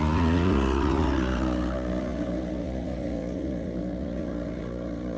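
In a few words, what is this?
vehicle engine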